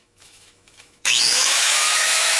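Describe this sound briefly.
Bosch PWS 6-115 angle grinder starting up to a loud, steady high whine.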